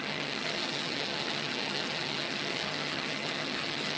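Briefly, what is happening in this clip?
WashTec gantry car wash machine running, its rotating brushes and water spray scrubbing over a car, making a loud, steady rushing noise with a faint thin whine above it.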